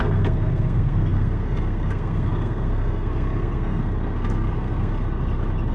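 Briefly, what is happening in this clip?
Semi-truck diesel engine idling steadily, heard from inside the cab, with a few light clicks and knocks from handling things in the cab.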